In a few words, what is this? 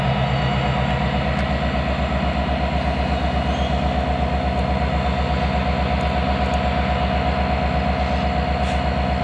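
diesel locomotive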